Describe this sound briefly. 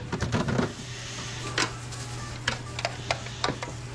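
Steady low hum of kitchen equipment, with scattered light knocks and clatters as a food pan and its plastic lid are handled on a prep counter.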